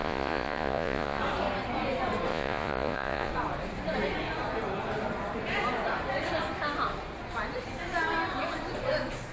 宜蘭觀光酒廠, Yilan City - in the Tourist shopping
in the Tourist shopping, Many tourists
Sony PCM D50+ Soundman OKM II
Yilan County, Taiwan, 5 July 2014